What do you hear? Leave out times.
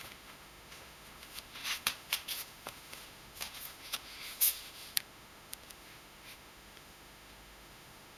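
A paper plate scraping and crackling under a kitten's paws and claws as it pounces on and bats at it.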